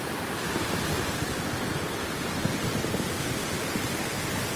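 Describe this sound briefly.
Heavy surf breaking on a sandy beach in a rough sea: a steady, unbroken rush of waves.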